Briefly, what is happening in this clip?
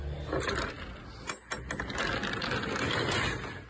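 Metal door latch on a box truck's rear door clicking and clanking as it is released.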